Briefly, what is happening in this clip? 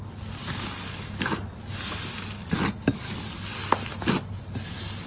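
Hands pressing, stretching and kneading thick slime: irregular squishing with many sharp little clicks over a low steady hum.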